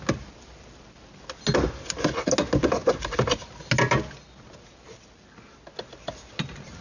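Knocks and rattles of hands and a handheld flashlight moving against the steering column and under-dash trim. There are two sharper knocks, about two and four seconds in, and a few faint clicks after them.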